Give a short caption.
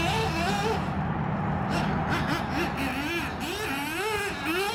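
Kyosho MP10 1/8-scale nitro buggy's engine revving up and easing off again and again as it laps a dirt track.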